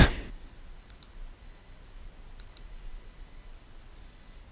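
A few faint computer mouse clicks, some in quick pairs, with a faint high-pitched whine sounding briefly between them.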